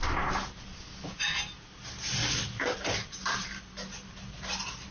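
A refrigerator door pushed shut with a thud under half a second in, followed by light clicks and a brief rustle of a spoon and a small plastic tub being handled at a table.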